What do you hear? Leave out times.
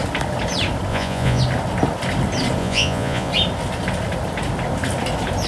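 Northern cardinal giving faint, sharp chip notes, each a short high note sliding quickly down in pitch, about ten at uneven intervals. A steady low background rumble runs underneath.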